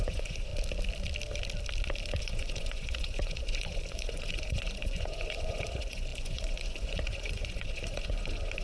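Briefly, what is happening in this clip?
Underwater sound picked up by a GoPro in its waterproof housing.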